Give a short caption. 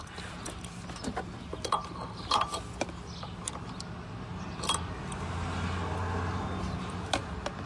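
Metal hand tools clinking and tapping against metal fittings.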